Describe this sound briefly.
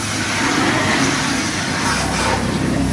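Water spraying from a washer hose onto a van's wheel and body, a steady hiss over a low, steady machine hum.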